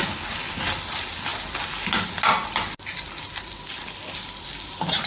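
A spatula stirring and scraping spice-coated turnip pieces around a stainless steel kadai, with a few sharp scrapes about two seconds in and a couple more near the end, over a faint sizzle of the masala frying in oil.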